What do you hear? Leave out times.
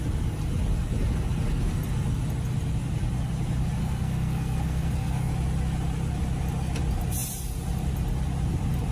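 Freightliner Cascadia semi truck's diesel engine running steadily under load with road noise, heard from inside the cab as it climbs a curving ramp.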